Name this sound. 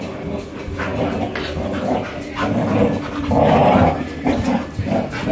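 dog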